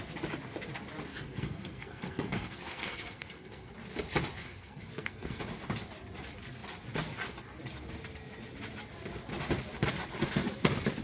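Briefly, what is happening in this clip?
Boxing gloves landing punches during sparring: scattered sharp slaps and thuds, irregular, sometimes several in quick succession.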